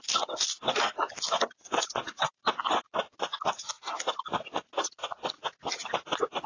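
Close-miked crackling and crunching of raw garlic: the dry papery skins of a garlic head crackle and rustle as they are peeled with a small knife, mixed with crunchy chewing of raw garlic cloves. A dense, uneven run of short crackles.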